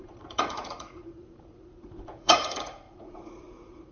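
Ratchet wrench clicking in two short runs about two seconds apart while a bolt is tightened on a metal saddlebag support rack.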